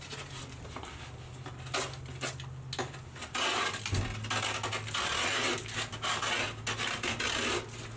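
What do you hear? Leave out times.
Utility knife blade shaving and scraping the cut gypsum edge of a drywall piece to trim it.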